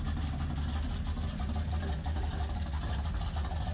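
Lifted pickup truck driving slowly past at close range, its engine and exhaust giving a steady low rumble; the nearest truck is a lifted square-body Chevrolet.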